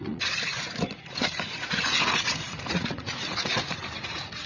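Polystyrene foam packing rubbing and crackling as a packed part is lifted out of a cardboard box: a dense run of rustling with many small sharp clicks, starting about half a second in and stopping just before the end.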